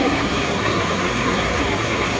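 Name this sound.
engine room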